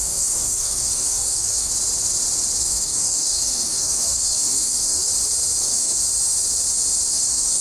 Soundscapes > Nature
Cicadas Close 2
Field Recording of some close cicadas